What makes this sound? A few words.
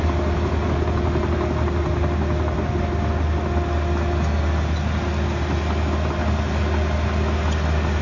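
bulldozer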